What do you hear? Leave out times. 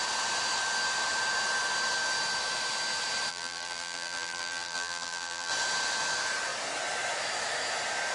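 Philips Sensor Care hair dryer running steadily: a rush of air with a high whine, its tone shifting as the nozzle is moved along a tablet's metal back to heat it.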